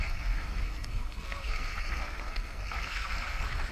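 Sea water splashing and sloshing as a swimmer sweeps her arms through it, close to a camera held at the water's surface, over a low rumble.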